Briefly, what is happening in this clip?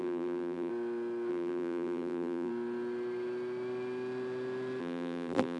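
Steady buzzing hum with a stack of even overtones, the sound track of an analog FPV video link.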